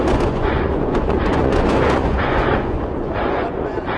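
Weapons fire: a rapid, irregular series of shots and blasts over a steady low rumble.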